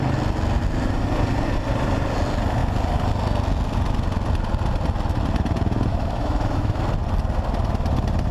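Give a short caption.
Kawasaki KLR650 single-cylinder engine running under way on a dirt forest road, its revs climbing and dropping again and again, with wind noise on the helmet camera.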